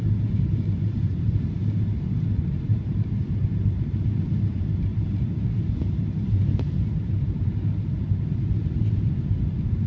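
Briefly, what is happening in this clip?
Steady low rumble of a Boeing 777-300's engines and airflow heard inside the passenger cabin while the airliner descends on approach.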